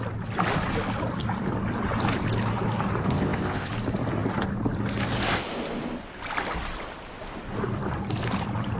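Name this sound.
boat motor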